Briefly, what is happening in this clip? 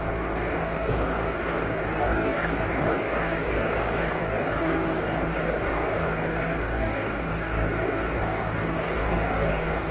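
Outboard motor of an inflatable boat running steadily at trolling speed, a constant drone with water rushing past the hull.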